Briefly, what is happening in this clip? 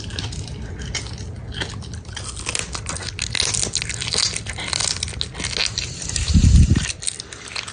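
A serval chewing and crunching a raw chicken wing.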